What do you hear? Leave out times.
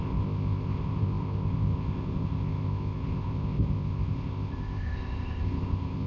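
Diesel-electric locomotive's engine rumbling steadily as it draws a passenger train slowly into the station, with a faint steady whine above the rumble.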